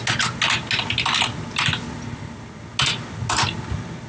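Typing on a computer keyboard: about a dozen irregular keystrokes in quick clusters, with a pause of about a second in the middle.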